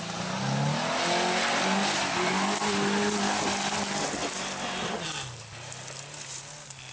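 A first-generation Subaru Forester's flat-four engine revving hard while its wheels spin in deep mud, the revs climbing and held high for about five seconds, then dropping back to a low idle about five and a half seconds in.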